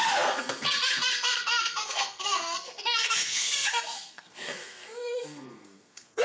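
A baby laughing in bursts of quick giggles, with a loud outburst of laughter at the start and another near the end.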